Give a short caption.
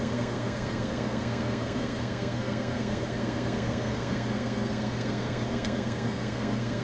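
Eastwood TIG 200 welder running a DC TIG arc at 60 amps on stainless steel sheet: a steady electrical hum with a hiss over it while the seam is welded out.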